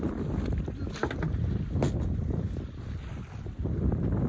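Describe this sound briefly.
Wind buffeting a phone microphone on an open boat at sea, a loud, uneven rumble.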